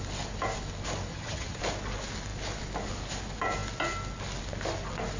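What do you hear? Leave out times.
Wooden spatula stirring grated coconut, dried red chillies and vadagam around a stainless steel kadai, with irregular scrapes and light knocks against the pan over a faint sizzle of frying in oil.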